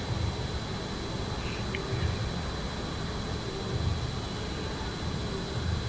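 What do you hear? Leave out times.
A loud, steady rushing noise that does not change at all, with a faint high-pitched whine running over it.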